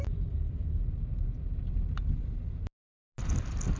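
A steady low rumble with a brief rising call at the start cuts off abruptly about three seconds in. After a short silence, a louder rushing noise of wind on the microphone and surf begins near the end.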